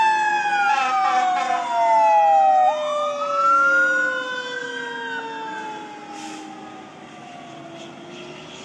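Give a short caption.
Several emergency-vehicle sirens from responding fire engines and police cars, wailing and overlapping, their pitch rising and falling.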